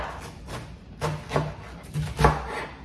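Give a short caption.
Kitchen knife chopping cabbage on a chopping board: about eight uneven strokes, each a sharp knock of the blade on the board.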